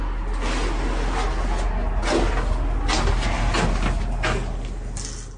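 A door being opened and gone through: a few separate knocks and clicks about a second apart over a steady low rumble, fading out near the end.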